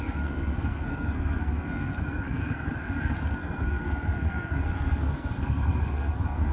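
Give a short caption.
Diesel locomotives approaching under power: a deep, steady engine drone growing gradually louder, with a faint steady whine above it.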